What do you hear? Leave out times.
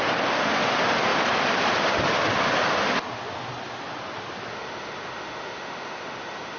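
Waterfall: water cascading over rock ledges, a steady loud rush.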